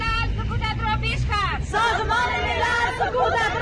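A group of women shouting protest slogans together, loud overlapping voices with calls that slide down in pitch, over a low rumble in the first half.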